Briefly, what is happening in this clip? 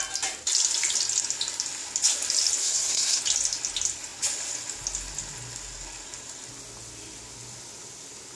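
Hot oil in an iron kadai sizzling and crackling as urad dal bondas deep-fry.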